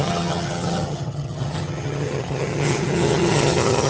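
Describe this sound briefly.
Several full-size V8 demolition derby cars revving hard, engines rising and falling in pitch as they push and ram one another, with a few sharp bangs of car bodies colliding.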